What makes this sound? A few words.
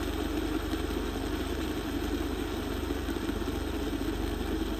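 fidget spinner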